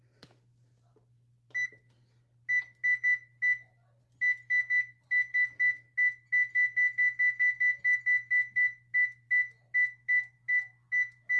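Oven control panel on an electric range beeping with each button press: short, identical high beeps, a few spaced ones about one and a half seconds in, then a quick regular run of two or three a second. A faint steady hum lies underneath.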